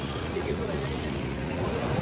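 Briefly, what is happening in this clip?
Street ambience: indistinct voices over a steady wash of road traffic.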